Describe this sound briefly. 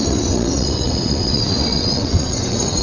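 Train noise at a station platform.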